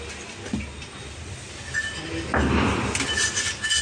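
Wheat flour tipped from a steel bowl onto a steel plate: a soft knock and rustle about two and a half seconds in, then a light metal clink near the end.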